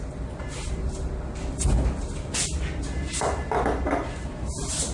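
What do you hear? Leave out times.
Plastic spice containers and jars being handled and set down on a stone kitchen counter: a string of separate knocks and clatters.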